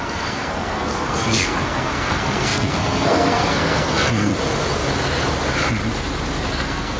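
Street traffic noise: a steady low rumble of cars driving along a city road.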